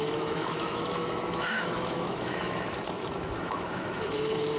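Bicycle riding along a forest path: steady rolling and wind noise with a faint steady whine, a short hiss about two seconds in and a light click near the end.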